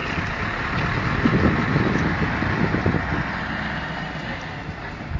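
Heavy diesel truck engines running steadily as a tow truck moves a Scania tipper truck.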